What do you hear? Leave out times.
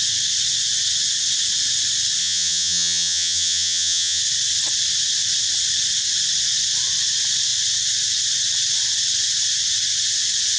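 Steady, dense high-pitched insect chorus.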